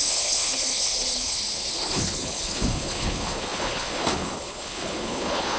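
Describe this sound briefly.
Air hissing out of a bicycle tyre's valve as the tyre is deflated, slowly fading as the pressure drops.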